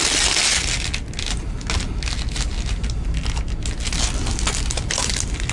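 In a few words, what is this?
card pack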